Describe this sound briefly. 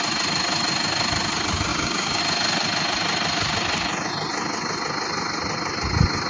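Toyota Hilux pickup engine idling steadily while the truck sits stuck in mud.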